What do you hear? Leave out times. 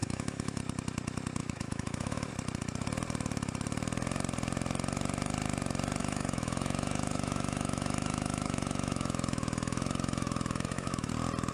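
Druzhba-4 Elektron two-stroke chainsaw running while sawing wood.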